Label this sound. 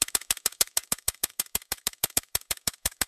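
suppressed rifle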